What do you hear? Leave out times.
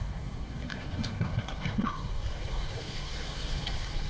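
Grilled steaks and foil-wrapped potatoes being lifted off a charcoal grill's metal grate with tongs: scattered clicks and scrapes of metal on the grate, with faint sizzling from the coals.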